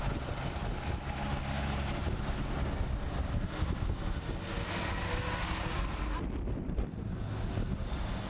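Engines of old fire engines and an ambulance van driving slowly past one after another, with wind on the microphone. The sound changes abruptly about six seconds in.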